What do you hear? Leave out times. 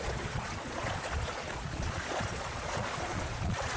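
Small lake waves lapping with wind: a steady wash of water noise, with small splashes and slaps now and then.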